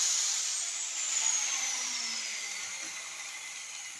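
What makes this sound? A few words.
angle grinder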